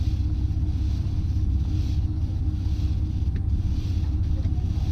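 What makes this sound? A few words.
chain brush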